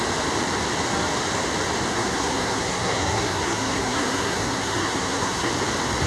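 River water pouring over a low concrete weir, a steady rushing noise.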